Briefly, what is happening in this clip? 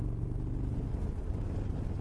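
Cruiser motorcycle engine running steadily while riding down the road.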